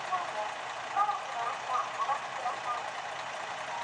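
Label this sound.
station announcement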